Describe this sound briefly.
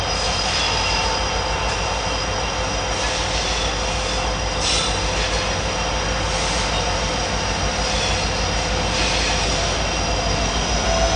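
Freight train led by two EMD GP60 locomotives with two-stroke V16 diesels, approaching on curved track: the engines rumble, growing louder, under a steady high wheel squeal that wavers in pitch.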